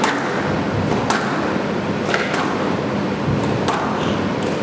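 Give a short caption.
Squash rally.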